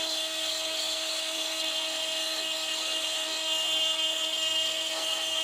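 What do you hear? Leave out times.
Bosch Colt trim router spinning a two-flute end mill through bamboo under CNC control: a loud, steady high-pitched whine.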